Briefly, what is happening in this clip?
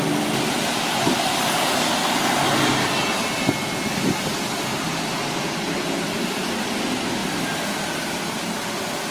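Busy city road traffic: double-decker buses and cars passing on a wet road, with steady tyre hiss and engine noise throughout.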